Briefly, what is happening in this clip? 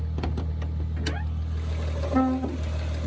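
Mk3 Jetta's 12-valve VR6 engine idling steadily.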